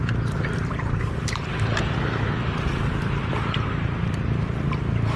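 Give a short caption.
Gentle lapping and trickling of shallow seawater over a steady low hum.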